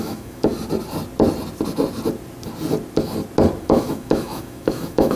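Felt-tip marker writing on a whiteboard: a quick string of short, uneven strokes and taps as letters are written.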